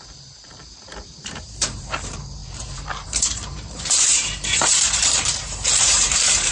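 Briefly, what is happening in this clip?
Hand bow saw cutting through a green log in rapid back-and-forth strokes, the blade ringing under each stroke.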